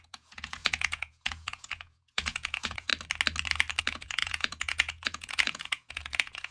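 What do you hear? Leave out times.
Fast, continuous typing on a compact mechanical keyboard: a dense run of key clacks in long stretches, broken by several short pauses. Part of it is typed with foam damping fitted inside the keyboard case and part with the case foam removed.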